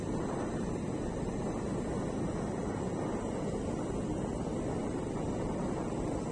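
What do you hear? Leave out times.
Motorbike engine running steadily while riding along a road.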